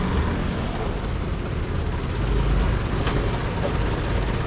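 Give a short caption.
Motorcycle engine running at low speed amid dense road traffic, with the low hum of surrounding car and truck engines.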